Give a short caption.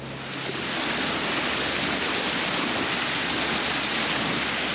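A boat's engine running with a steady hum at sea.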